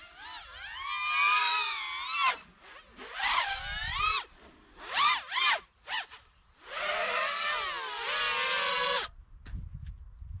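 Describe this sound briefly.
FPV racing quadcopter with four XNova 2204 2300kv brushless motors spinning three-blade 5.1-inch props: a whine that rises and falls sharply with many quick throttle punches.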